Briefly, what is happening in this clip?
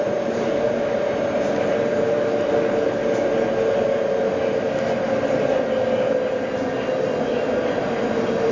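Alstom Citadis tram running, heard from inside the driver's cab: a steady motor whine over rumbling wheel noise.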